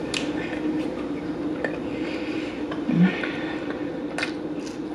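Soft eating sounds as a garlic parmesan fry is picked up and eaten: small wet mouth clicks and chewing. There is a short hummed "mm" about three seconds in.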